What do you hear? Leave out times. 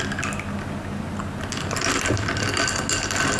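Crinkling and scraping of food packaging being handled, in two bursts.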